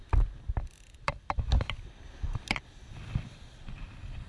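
Irregular sharp clicks and knocks, about a dozen packed into the first three seconds, from a spinning reel and surfcasting rod being handled right at the microphone, over a low wind rumble.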